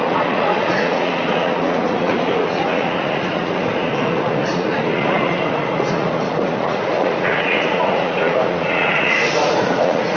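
Indistinct background voices and chatter in a large hall, over a steady low hum.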